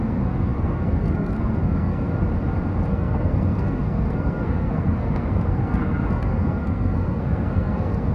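Steady cabin roar of an Airbus A320 in descent on approach, engine and airflow noise heard from inside the cabin at a window seat over the wing. Two faint steady whine tones sit above the roar.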